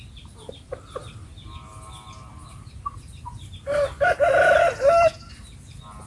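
Aseel rooster crowing once, starting about three and a half seconds in and lasting about a second and a half. Fainter short calls and small bird chirps come before it.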